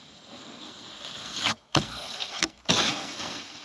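Snowboard sliding over packed snow, its scrape growing louder as the rider comes close, with sharp hits about two and three seconds in as the board strikes a box feature and comes down on the snow.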